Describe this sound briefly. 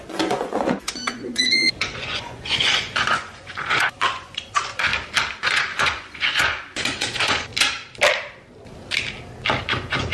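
Kitchen prep sounds: food and utensils being handled.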